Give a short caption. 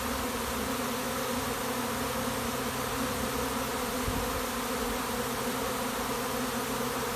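A swarm of honey bees moving into a bait hive, thousands of bees in the air at once making a steady, dense buzz.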